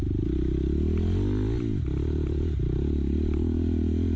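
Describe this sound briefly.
Dirt bike's single-cylinder four-stroke engine running at varying revs, rising and falling with the throttle on a slow, rough single-track.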